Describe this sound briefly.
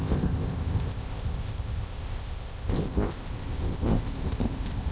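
Hummingbirds calling at a feeder.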